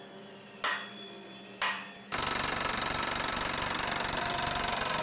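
Three sharp ringing knocks about a second apart. Then, a little over two seconds in, an impact wrench starts up loud and steady, its socket hammering rapidly as it drives a nut on a bolt through a steel beam.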